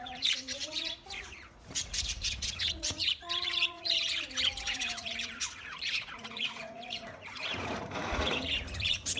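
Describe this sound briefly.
A flock of budgerigars chattering: dense, continuous high chirps and warbles.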